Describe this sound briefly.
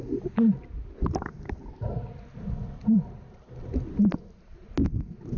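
Underwater sound picked up through a camera housing: muffled low rumbling with many sharp clicks and knocks as a speared coral trout is gripped and handled on the spear shaft, mixed with short low groaning tones that bend in pitch.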